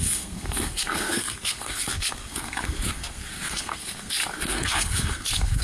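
Footsteps through dry leaf litter and twigs under a thin layer of snow, coming in irregular, sharp crackling steps.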